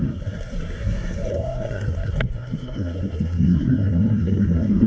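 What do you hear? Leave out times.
Diver breathing underwater.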